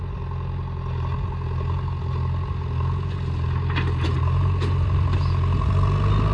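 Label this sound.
backhoe loader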